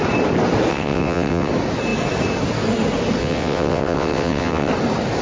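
A stream of cars driving past on a multi-lane road: a steady rush of engine and tyre noise.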